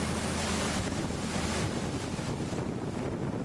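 Wind buffeting the microphone on a moving boat, over the steady low hum of the boat's engine and the rush of water from its wake. The wind noise eases a little near the end.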